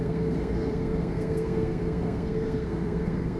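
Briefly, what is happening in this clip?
Cabin noise of an Airbus A340-600 taxiing, heard from inside the cabin behind the wing: its Rolls-Royce Trent 500 engines and airflow give a steady drone with a steady hum.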